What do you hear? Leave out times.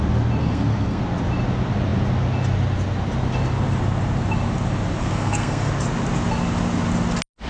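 Steady low engine rumble of motor traffic.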